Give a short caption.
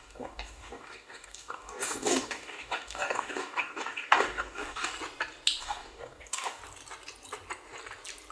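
Slurping and chewing of spicy ramen noodles with bean sprouts, with utensils clinking against the bowl.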